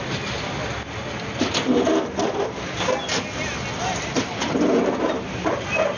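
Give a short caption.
Samsung excavator demolishing shop structures: its diesel engine runs under repeated crashes and clatter of metal sheets and debris. Raised voices of an onlooking crowd are mixed in.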